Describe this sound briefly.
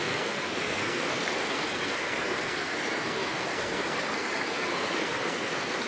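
Heavy hail and rain pelting pavement and parked cars, a dense steady hiss with no single hits standing out.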